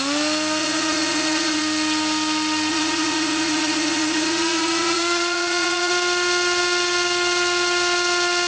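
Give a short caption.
RC airboat's motor and propeller spinning up with a rising whine.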